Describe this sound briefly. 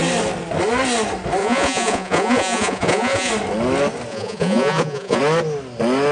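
Historic Formula 1 car engines idling and being revved with short, sharp throttle blips.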